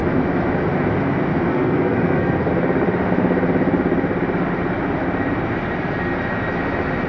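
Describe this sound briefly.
Steady rushing aircraft noise with a faint high whine, heard from inside an airliner's cabin.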